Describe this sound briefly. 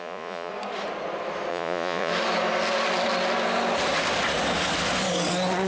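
Rally cars passing one after another at full throttle, about four in turn. Each engine climbs in pitch and drops sharply as the driver shifts or lifts, and each pass breaks off abruptly.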